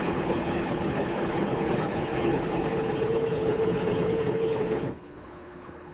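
Touchscreen coffee vending machine working through its brew cycle after Start is pressed: a loud, steady mechanical whirr with a steady hum under it, cutting off suddenly about five seconds in as the cup is finished.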